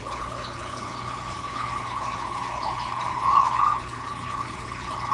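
Breath blown steadily by mouth into a lump of slime, inflating a large slime bubble: one long breathy blowing sound lasting about five seconds and loudest past the middle, followed by a short click near the end.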